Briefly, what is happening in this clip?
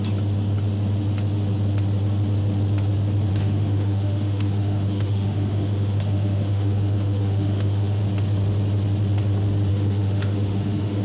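Electric welding arc running continuously during a repair weld over a root concavity (suck-back) defect, a loud steady hum with a faint hiss.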